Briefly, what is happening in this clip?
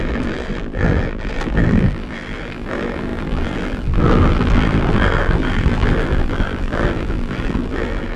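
Enduro mountain bike riding fast down a dirt singletrack: knobby tyres rolling and skidding over the ground, with wind rushing on the microphone and constant knocks and rattles from the bike over bumps. The noise swells and eases with the terrain.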